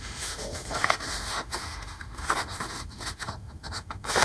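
Soft rustling and scraping of a picture book's paper pages being handled, with a louder rustle near the end as a page is turned.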